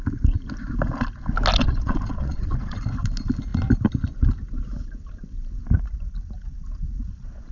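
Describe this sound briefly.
Underwater sound heard through a GoPro housing: a muffled low rumble of moving water with scattered clicks.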